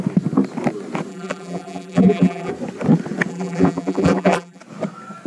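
Handling noise from a phone being moved about by hand: rustling and rubbing against the microphone with irregular knocks and taps, the loudest knocks near the middle and a cluster toward the end.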